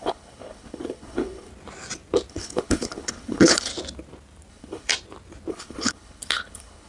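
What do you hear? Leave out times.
Close-up biting and chewing of dry white edible chalk (khadi): a scatter of sharp, brittle crunches and clicks.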